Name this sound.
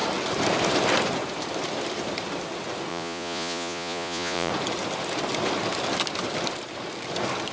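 rain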